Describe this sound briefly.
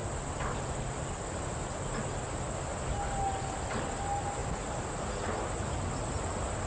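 A steady, high, even insect drone from crickets or similar insects.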